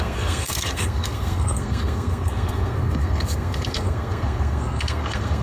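Scattered light metallic clicks and clinks of hand tools and engine parts being handled, over a steady low hum.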